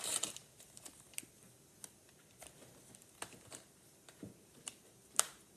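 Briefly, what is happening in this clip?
Plastic food packaging crinkling and rustling in bursts.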